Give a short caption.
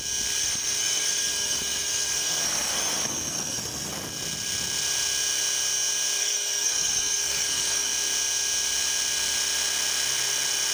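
Align T-Rex 600 ESP electric RC helicopter in flight, heard from a camera on its frame: a steady high whine from the motor and drive gears over the rotor's hum.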